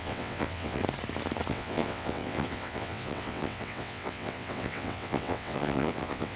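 Heavy rain falling steadily: a dense hiss of the downpour with many separate close drop hits.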